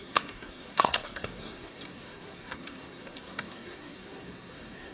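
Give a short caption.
Outdoor ambience with a few small bird chirps.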